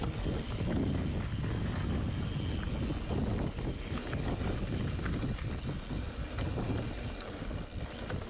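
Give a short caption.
Wind buffeting the camera microphone in a steady low rumble as a mountain bike rolls fast down a gravel trail, its tyres crunching and the bike clicking and rattling over stones and bumps.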